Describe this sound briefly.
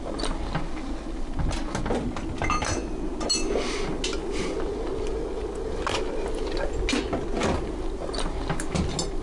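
Metal tools and machine parts clinking, tapping and scraping irregularly as machinery is repaired by hand, over a steady low hum.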